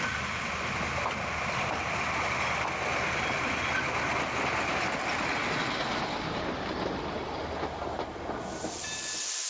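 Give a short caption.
Shay steam locomotive venting steam: a loud hiss.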